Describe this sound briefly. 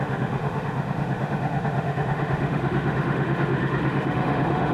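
ALCO WDM3A diesel locomotive's turbocharged 16-cylinder ALCO 251 engine chugging under load as it hauls a passenger train, with a fast, even exhaust beat.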